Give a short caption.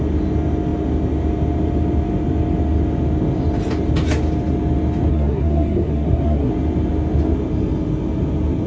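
Locomotive cab interior while running light along the track: a steady rumble with a constant hum, broken a few times by brief sharp clicks.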